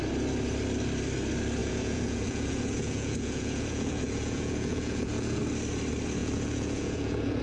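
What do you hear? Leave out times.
ATV engine running steadily under way.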